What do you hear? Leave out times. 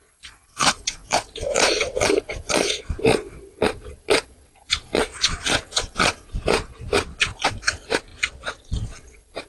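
A person chewing and crunching crisp food close to the microphone.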